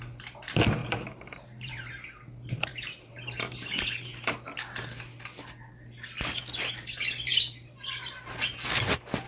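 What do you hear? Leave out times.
Several caged budgerigars chattering: a continuous stream of short chirps, warbles and squawks. Two sharp clicks or knocks cut through.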